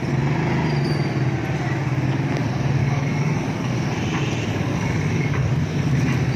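A motor vehicle engine running steadily amid street traffic, with a few light clicks.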